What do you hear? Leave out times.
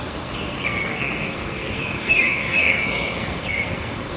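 Black paradise flycatcher singing.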